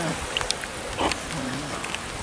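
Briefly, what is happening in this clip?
A dog swimming through lake water in the rain, making a few faint, short pitched noises as it breathes. Rain patters steadily on the water surface, with scattered small splashes and drips.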